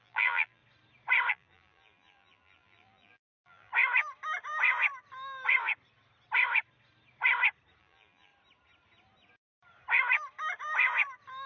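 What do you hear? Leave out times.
Common quail (batair) calling, the lure call used by quail hunters.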